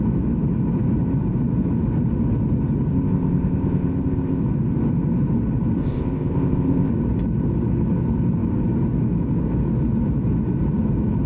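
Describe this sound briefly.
Steady cabin noise of a Boeing 737-900ER in flight, heard from inside the cabin: a constant low rush of airflow and CFM56-7 jet engine noise, with steady whining tones over it.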